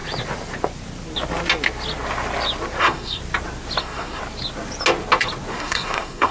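Heavy battery cables being pulled and handled against the metal underside of an RV: scattered sharp clicks and knocks, several in quick succession about five seconds in, with short high chirps in the background.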